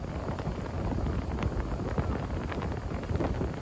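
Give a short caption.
Wind buffeting the microphone.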